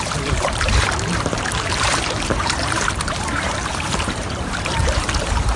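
Water splashing and trickling at the water's edge with many small irregular splashes, over a low rumble of wind buffeting the microphone.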